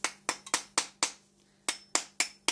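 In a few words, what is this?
plastic mold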